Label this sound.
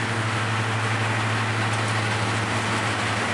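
diesel locomotive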